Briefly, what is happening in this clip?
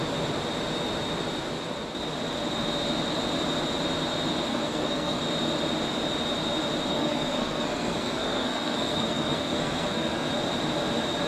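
Steady mechanical running noise: a constant rumble with a high, even whine over it, unchanging throughout.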